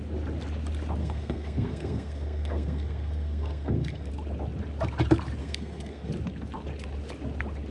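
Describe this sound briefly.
Low steady hum of a fishing boat with scattered knocks and taps.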